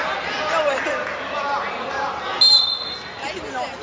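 Chatter of spectators in a gym, with one short, shrill referee's whistle blast nearly two and a half seconds in.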